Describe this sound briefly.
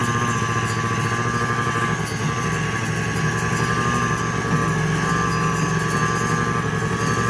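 1976 Yamaha GS340 snowmobile's two-stroke engine running at trail speed while riding, its note wavering slightly.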